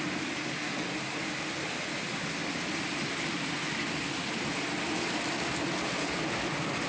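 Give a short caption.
Märklin model trains running on the layout's track.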